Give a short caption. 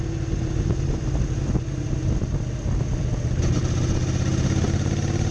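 Triumph Street Cup's 900 cc parallel-twin engine running under way, its air-intake snorkel removed.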